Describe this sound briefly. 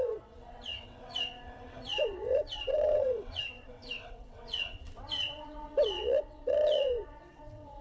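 Kelantan-strain spotted dove in breeding condition, cooing over and over.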